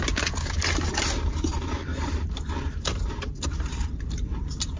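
Irregular crackling and rustling from a strawberry puff snack and its packet being handled and eaten, many short crackles at uneven intervals, over a low steady hum.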